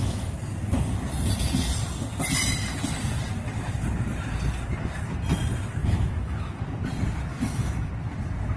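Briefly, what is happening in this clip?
Double-stack container well cars of a freight train rolling past: a steady rumble of steel wheels on rail, with repeated knocks and clacks as the trucks pass, and brief thin squeals from the wheels now and then.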